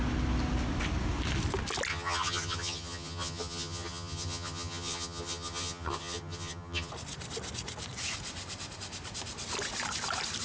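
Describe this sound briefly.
Excavated finds being scrubbed clean by hand, scattered clicks and clinks as objects are handled.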